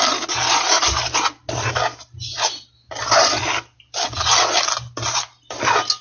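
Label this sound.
spoon stirring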